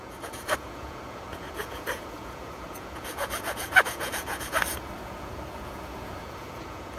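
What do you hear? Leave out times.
Hand filing on a model part: a few separate scrapes.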